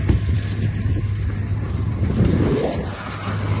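Tractor engine running steadily while pulling a working square hay baler, a constant low drone with mechanical clatter from the baler.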